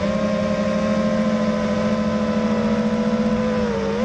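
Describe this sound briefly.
FPV racing quadcopter's brushless motors whining steadily as it cruises.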